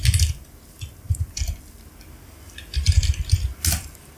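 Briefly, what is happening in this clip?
Typing on a computer keyboard.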